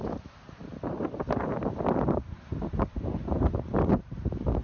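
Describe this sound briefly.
Wind buffeting the microphone in irregular gusts, a low rumbling noise that swells and drops several times.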